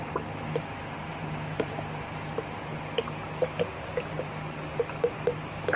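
Clear beaded serum gel squeezed from a plastic bottle onto lotion: a run of small wet pops and squelches as gel and air spurt out, coming faster about four and a half seconds in.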